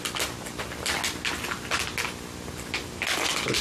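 Crinkling and crackling of a plastic-foil blind-bag toy packet as it is worked open by hand, in irregular sharp crackles with a louder burst about three seconds in.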